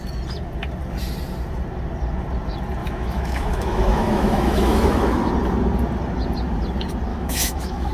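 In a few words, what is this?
passing vehicle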